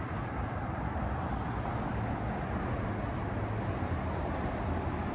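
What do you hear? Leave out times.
City street traffic: cars and other motor vehicles running past in a continuous hum.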